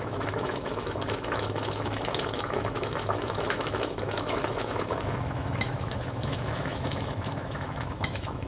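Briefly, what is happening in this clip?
Pots simmering and bubbling on the stove, with chopsticks clicking against a stainless steel pot as noodles are stirred in boiling water.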